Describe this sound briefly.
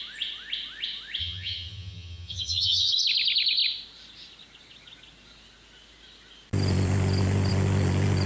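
Blue jay calling.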